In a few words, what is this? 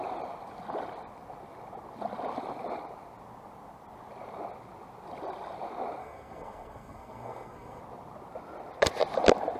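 water splashing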